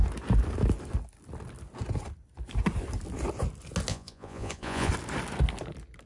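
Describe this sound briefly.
A cardboard shipping box being opened and handled.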